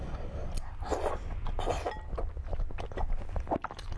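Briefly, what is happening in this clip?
Close-miked slurping of glass noodles out of a spicy chili broth, with wet chewing, in irregular bursts over a steady low hum.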